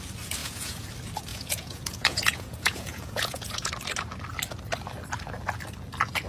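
A dog eating tomatoes: irregular wet chomps and crunches as it bites and chews the fruit.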